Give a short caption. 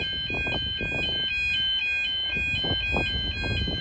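Level crossing warning bells ringing in a steady repeating pattern, over an irregular low rumble of noise.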